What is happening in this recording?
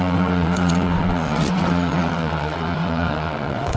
Sound effects > Other mechanisms, engines, machines
active start/ pause chainsaws in use cutting large pine tree at about 200 meters on wooded hillside. recorded with iphone sound app.
Logging, ChainSaw, Engines